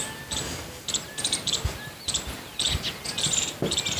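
Marker pen squeaking and scratching across a whiteboard as words are written, in many short, irregular strokes.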